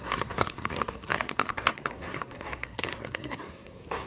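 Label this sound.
plastic packaging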